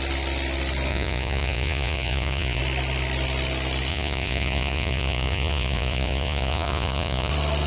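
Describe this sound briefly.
Two tractors' diesel engines running flat out under heavy load as they pull against each other in a tug-of-war: a loud, steady drone whose pitch rises and falls slightly as the load shifts.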